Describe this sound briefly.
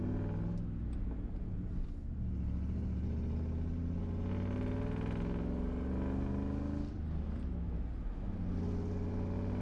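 Older Ford pickup's engine heard from inside the cab while driving, over steady road and tyre noise.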